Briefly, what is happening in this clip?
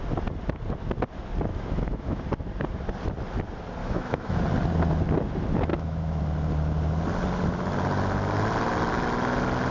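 Hot rod's 4.3-litre V6 with dual exhaust, heard inside the cabin, accelerating.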